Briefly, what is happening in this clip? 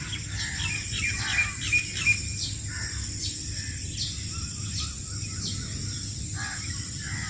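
Birds chirping and calling on and off in short, scattered calls, over a steady high-pitched whine and a low background rumble.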